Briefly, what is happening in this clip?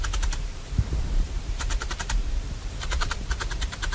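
Felting needle stabbing rapidly through wool into a foam mat.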